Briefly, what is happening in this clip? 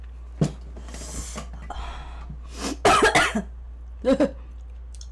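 A woman coughing and clearing her throat while eating.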